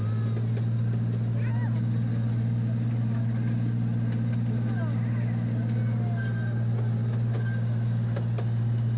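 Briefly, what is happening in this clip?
Miniature park train running steadily, its engine drone steady under the ride.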